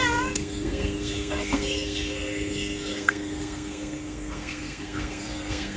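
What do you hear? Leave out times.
Domestic cat meowing.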